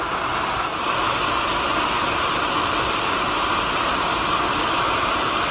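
Steady rush of shallow river water running over sandbars, an even hiss with no distinct events.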